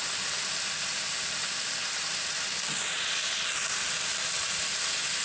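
Shrimp and chicken pieces sizzling steadily in hot oil in a wok.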